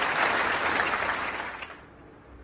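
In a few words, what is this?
applause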